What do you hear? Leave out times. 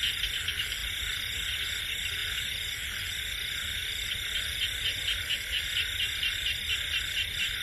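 Night chorus of frogs and insects: a steady high-pitched drone.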